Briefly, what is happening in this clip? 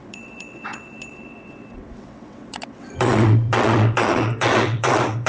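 Hammer striking a steel pin punch to drive the pivot rivet out of a pair of rusty pincers, each blow giving a ringing metallic clang.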